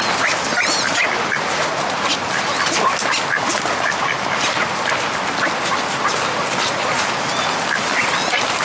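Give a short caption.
A group of ducks, mallards and wood ducks, quacking and calling in many short, scattered notes.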